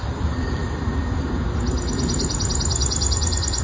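Outdoor ambience: a low rumble, joined about two seconds in by a very high, rapid trill pulsing about a dozen times a second.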